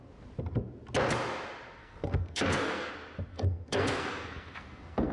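Pneumatic 18-gauge air stapler firing staples through OSB into a wooden brace: about three loud sharp shots, each followed by a fading hiss of exhaust air, with lighter clicks and knocks as the tool is repositioned.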